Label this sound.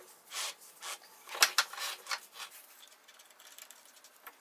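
cordless drill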